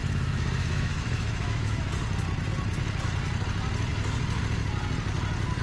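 BMW F900R's parallel-twin engine running steadily at low revs, a low, even exhaust note, with faint street noise behind it.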